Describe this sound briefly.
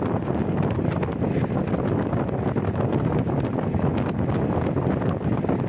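Wind buffeting the microphone as it is held out of a moving vehicle, a steady loud rush with road and vehicle noise underneath.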